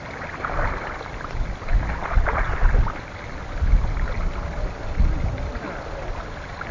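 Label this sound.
wind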